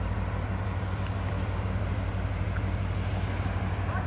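Diesel engine of V/Line A-class locomotive A66 running with a steady low rumble as it moves slowly out of the yard at the head of its carriages.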